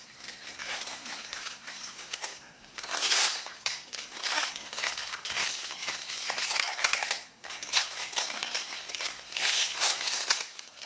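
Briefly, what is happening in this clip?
Gift wrapping paper being torn and crumpled as a present is unwrapped, in irregular bursts of rustling and tearing with short pauses between.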